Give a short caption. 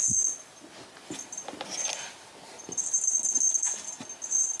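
Cat wand toy being swatted and dragged across the carpet, giving off short bursts of high-pitched ringing.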